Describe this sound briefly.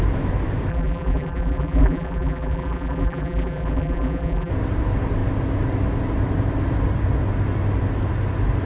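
Steady road and engine noise of a car moving slowly in traffic, heard inside its cabin: an even low rumble with a faint steady hum, no sudden sounds.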